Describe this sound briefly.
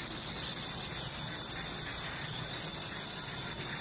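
Steady high-pitched insect shrilling in two unbroken tones, one high and one higher.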